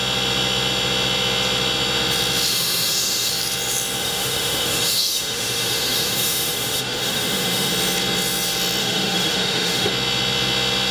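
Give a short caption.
Wood lathe running steadily, with abrasive paper pressed against the spinning wood-and-Alumilite bottle-stopper blank: a rubbing sound that swells and fades over several passes above the even motor hum.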